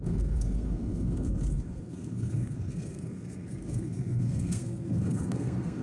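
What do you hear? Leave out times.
Road and engine noise inside a moving taxi: a steady low rumble of tyres and drivetrain heard from the cabin.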